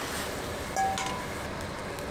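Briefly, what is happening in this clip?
A large steel pot of water boiling hard on a gas burner: a steady rushing bubble and hiss. A few sharp metal clinks break in.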